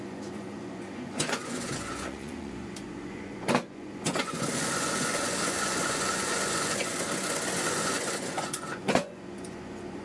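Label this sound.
sewing machine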